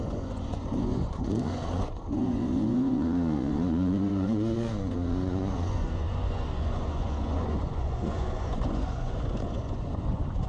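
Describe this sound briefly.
Off-road motorcycle engine revving up and down over and over as the rider accelerates and backs off along a rough dirt trail, with wind noise on the microphone.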